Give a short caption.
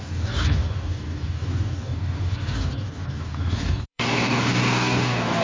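Pickup truck engines running and revving in three short clips.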